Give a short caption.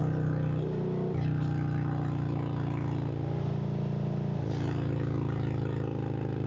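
2017 Harley-Davidson Road Glide Special's Milwaukee-Eight 107 V-twin running under way, its pitch rising and falling with the throttle and gear changes.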